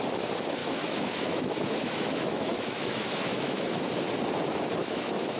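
Grawa waterfall and the mountain stream below it rushing over boulders: a steady, dense noise of falling and cascading water.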